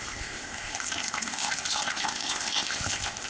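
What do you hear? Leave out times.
A metal wire whisk beats eggs in a glass bowl.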